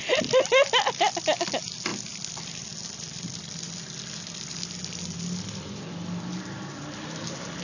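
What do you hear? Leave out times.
Garden hose water running and splashing on concrete with a steady hiss.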